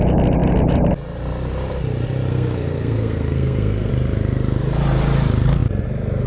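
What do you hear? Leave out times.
Royal Enfield Classic 350's single-cylinder engine running while the motorcycle is ridden, mixed with wind noise on the microphone.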